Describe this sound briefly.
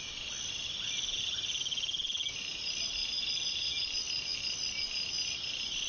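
Late-night jungle ambience: a faint, steady chorus of crickets and other insects.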